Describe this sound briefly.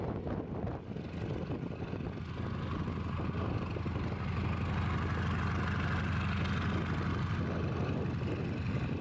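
Antonov An-2's nine-cylinder radial engine and propeller running steadily as the biplane taxis. The drone swells louder and eases back a few times.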